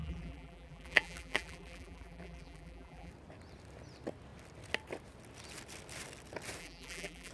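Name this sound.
bird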